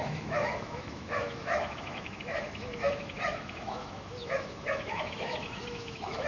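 Dog whining softly in short, repeated whimpers that recur every half-second or so.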